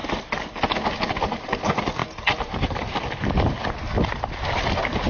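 Fantic electric mountain bike rolling down a rocky, technical trail: a dense, irregular run of knocks and clatters as the tyres hit stones and the bike rattles over them, over a low rumble that gets louder about halfway through.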